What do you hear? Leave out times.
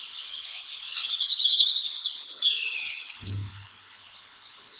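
Small birds chirping and trilling in repeated spells.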